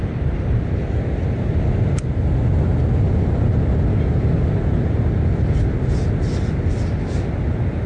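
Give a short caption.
Steady low rushing noise of wind on the microphone over moving water.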